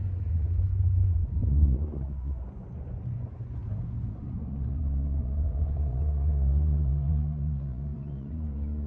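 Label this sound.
wind, engine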